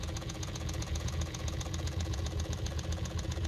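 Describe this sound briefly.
Singer 114W103 chain-stitch embroidery machine running steadily, sewing through two layers of genuine leather about 2.8 mm thick together. Its needle keeps a fast, even stitching rhythm over a steady low hum.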